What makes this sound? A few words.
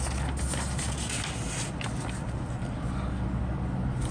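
paper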